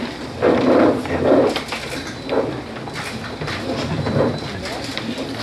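Low murmur of voices in a hall, with a few soft clicks.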